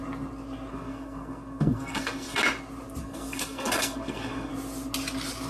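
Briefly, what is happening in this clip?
A metal pastry blender scraping and knocking against a mixing bowl in irregular strokes as softened butter is cut into a crumble topping of flour, oats and brown sugar.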